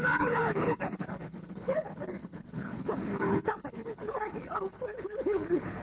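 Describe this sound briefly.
Voices throughout, speech-like but with no words that the recogniser could make out.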